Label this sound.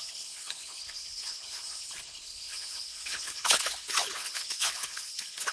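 animal call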